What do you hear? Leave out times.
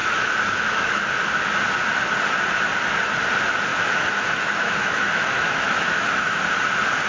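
Lohia LSL620 circular loom running at a constant speed while weaving raffia tape fabric. It makes a continuous mechanical whir with a steady high-pitched whine.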